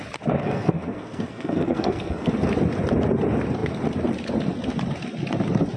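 Loud thunder rumble that breaks in suddenly about half a second in and keeps going over heavy rain.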